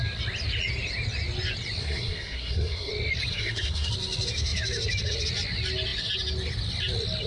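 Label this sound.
birds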